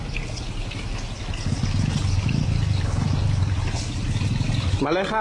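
Low, rough rumble of a motorbike engine on a muddy road, louder in the middle and stopping about four and a half seconds in, with water trickling. A short voice sounds near the end.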